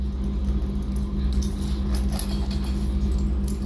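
Metal coins sewn onto the chest panel of a traditional dress, jingling and clinking against each other as the garment is fastened and adjusted on the wearer. A steady low hum runs underneath.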